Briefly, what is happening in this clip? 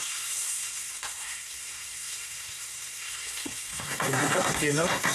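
Fish fillets sizzling steadily as they fry in oil and butter in a frying pan, with a metal knife now and then tapping and scraping the pan as the pieces are turned.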